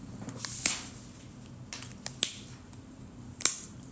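Sharp clicks of art markers being handled, three loud ones with a few fainter ticks between them.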